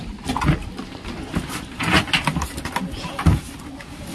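Footsteps and handling noises: scattered light knocks and rustles, with one sharp knock about three and a half seconds in.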